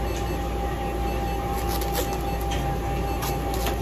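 Steady low electrical hum with a faint steady high tone, and a few soft clicks and rustles as tape on a cat's bandaged foreleg is handled.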